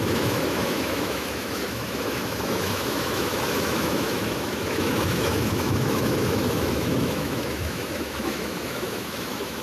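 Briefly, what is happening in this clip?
Sea waves washing and breaking against a rocky shore, with wind on the microphone.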